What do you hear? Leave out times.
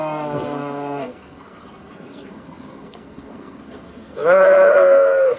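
Sheep bleating.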